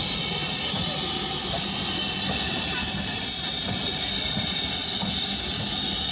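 Steam hissing steadily from BR Standard Class 4 tank locomotive 80097.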